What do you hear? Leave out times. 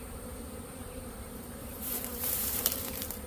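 Honey bee swarm buzzing steadily in the air around the clustered bees, a low continuous hum.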